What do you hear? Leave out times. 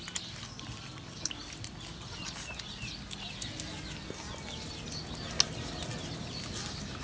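Puppies suckling at their mother, with many small smacking clicks, and a chicken clucking now and then, over a low steady hum.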